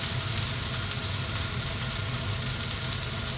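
A block of beef searing in a hot frying pan over a gas burner, sizzling steadily as it is browned on all sides for roast beef.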